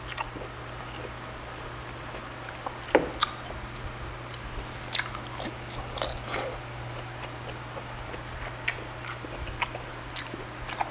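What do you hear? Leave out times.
Close-up chewing and biting of grilled pork belly with rice: irregular crisp crunches, wet smacks and clicks from the mouth, thickest in a few bursts. A steady low hum runs underneath.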